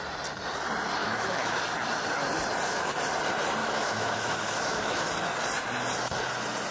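Handheld butane blow torch on a gas canister, burning with a steady jet hiss as its flame heats an oyster in the shell.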